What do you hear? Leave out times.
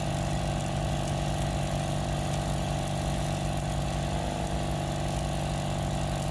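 A small engine running steadily at an even speed, the sound of an engine-driven welding machine, under the crackling hiss of arc welding on the steel rail behind a caboose wheel.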